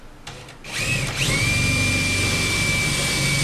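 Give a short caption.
Cordless drill boring an eighth-inch pilot hole through the car's trunk-lid sheet metal.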